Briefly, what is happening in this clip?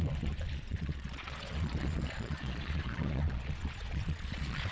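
Wind buffeting the microphone in heavy, uneven gusts, over sea waves washing among concrete breakwater tetrapods.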